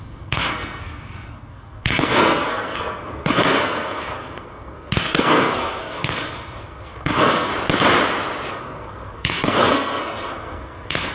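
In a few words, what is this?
firework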